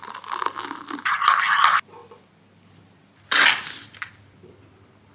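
A matchbox handled and rubbed with scraping and rustling, including two sharp clicks, then a match struck on the box's striker about three seconds in, catching with a short hissing flare.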